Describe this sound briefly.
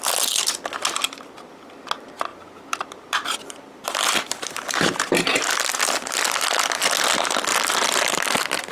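Crinkly toy-pack wrappers being crumpled and unwrapped by hand.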